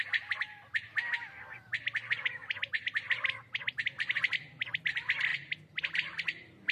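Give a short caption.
Quails calling from cloth-covered decoy cages: many short, sharp calls repeating quickly and overlapping into a dense chorus.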